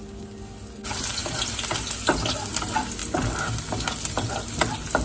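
Minced garlic sizzling in hot oil in a nonstick wok, with a wooden spatula scraping and knocking against the pan as it is stirred. The loud sizzle starts suddenly about a second in.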